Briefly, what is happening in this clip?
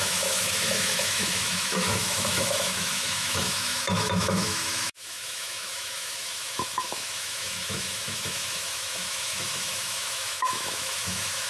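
Chopped onions, mushrooms, carrots and celery sizzling in oil in a pot while a wooden spoon stirs them, with three short clatters of the spoon against the pot.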